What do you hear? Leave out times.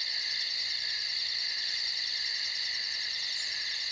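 Steady night insect chorus, a continuous shrill trilling.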